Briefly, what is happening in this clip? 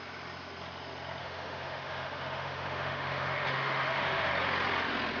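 A motor vehicle passing close by.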